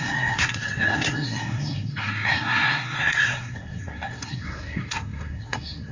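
A rooster crowing twice in the background, each crow a held, slightly wavering call. Over it come a few sharp clicks and knocks from handling the opened TV's circuit boards, and a low steady hum.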